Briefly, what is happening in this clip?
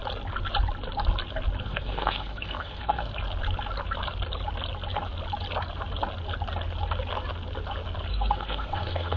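Water trickling steadily.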